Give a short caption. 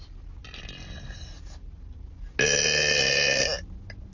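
A woman's long, deep burps, three of them.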